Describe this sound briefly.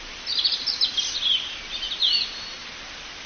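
Small birds chirping and twittering.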